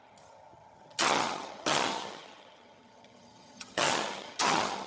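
Four pistol shots from a Glock 17 (9mm), fired in two pairs: two shots under a second apart, then two more about two seconds later. Each bang rings out in a long echo off the walls of the indoor range.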